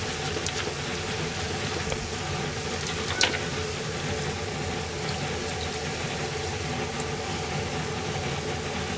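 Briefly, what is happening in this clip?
Steady low hum from a kitchen gas stove with an iron sukiyaki pan cooking on it. Light clicks of the ingredients being placed in the pan.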